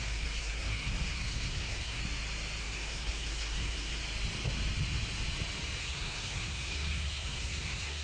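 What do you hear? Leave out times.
A pressure washer runs with a steady low hum and a few knocks.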